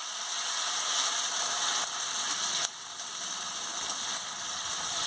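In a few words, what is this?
frying food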